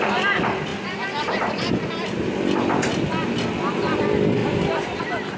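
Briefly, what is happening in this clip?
Indistinct shouting from players and people at the pitchside during a youth football match, no clear words, with a few sharp knocks.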